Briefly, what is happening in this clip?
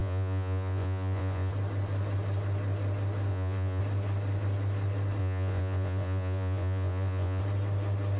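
Niga FC05-50 18-inch mini ceiling fan running at steady speed: a strong, steady deep motor hum with the whir of the spinning blades.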